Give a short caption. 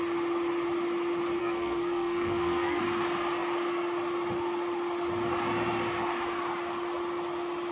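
Renault Triber's three-cylinder petrol engine working as the car crawls over a rocky dirt track.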